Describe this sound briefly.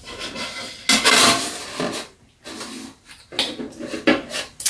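Bowls, spoons and chopsticks clinking and rattling on a metal tray, in irregular bursts.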